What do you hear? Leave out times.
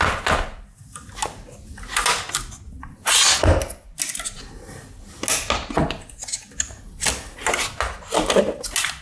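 Irregular clicks and clacks of a kit-built front-panel assembly, a circuit board fixed behind an acrylic panel with rows of toggle switches, being handled and turned over. The sharp clicks are scattered through the whole span, several at a time in bunches, with a few near-quiet gaps.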